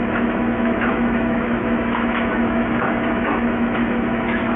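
Bed linens and a disposable underpad rustling as they are handled on a hospital bed, with a few light clicks in the middle seconds over a steady low hum.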